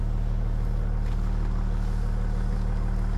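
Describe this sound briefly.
Side-by-side UTV engine idling, a steady low hum with no change in pitch.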